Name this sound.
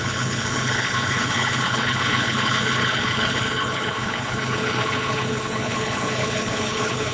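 bandsaw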